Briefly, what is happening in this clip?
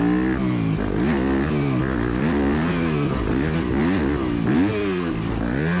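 Yamaha YZ250F four-stroke motocross bike's single-cylinder engine heard from on board, revving up and dropping back again and again as the throttle is opened and shut through the gears.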